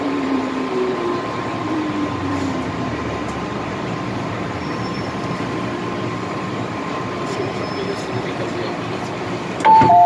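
MTR M-Train electric multiple unit braking into a station, heard from inside the car, its motor whine falling in pitch as it slows to a stop. About a second before the end a loud two-tone chime, high then low, sounds as the doors open.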